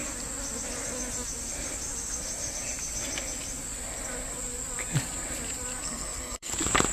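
A steady, high-pitched drone of insects in forest undergrowth. Near the end, footsteps crunching on dry leaf litter and twigs.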